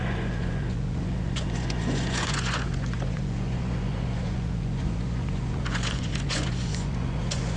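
Bible pages being turned and leafed through, several short papery rustles over a steady low electrical hum.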